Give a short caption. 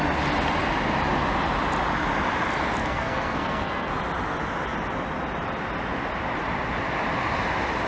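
Steady city street traffic mixed with the low, steady hum of an EMD F59PH diesel locomotive's 12-cylinder engine as a commuter train passes.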